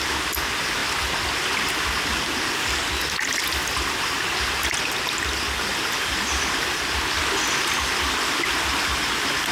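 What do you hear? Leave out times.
Squid being washed by hand in a wok of water: steady trickling and sloshing water, with a few small sharp drips and splashes.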